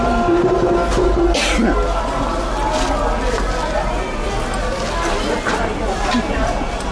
ballade dans le marche couvert de saint pierre de la reunion